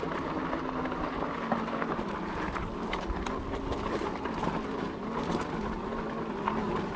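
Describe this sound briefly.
Fat-tire electric bike climbing a muddy dirt hill under motor power: steady riding noise from the tyres on the ground, with a low steady hum and scattered small clicks.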